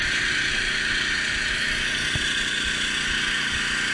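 Small generator engine running steadily on an electrofishing barge, powering the electrofisher, over a steady hiss of moving river water.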